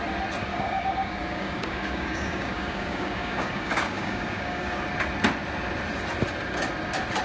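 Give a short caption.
Steady mechanical drone of a commercial kitchen's running equipment, with sharp clinks and knocks of pans and utensils now and then.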